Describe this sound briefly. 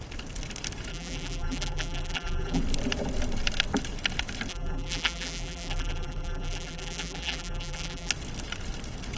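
Underwater ambience through an action camera's housing.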